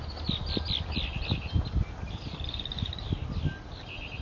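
Several songbirds singing in woodland: short high chirps, quick down-slurred notes and a couple of fast trilled runs of repeated notes. Soft low thumps and a rumble sit underneath.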